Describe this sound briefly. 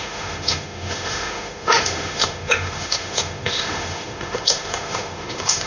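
Hands kneading soft, sticky, oil-slicked bread dough in a plastic bowl: quiet, irregular wet squelches and slaps.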